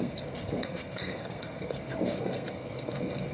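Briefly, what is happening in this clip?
Close-up chewing and biting of a rolled flatbread, soft wet mouth sounds with many small clicks. A few sharp knocks stand out.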